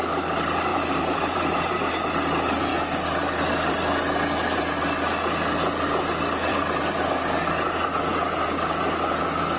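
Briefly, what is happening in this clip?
Truck-mounted borewell drilling rig running steadily while drilling, with water and muddy cuttings blown out of the borehole in a constant spray.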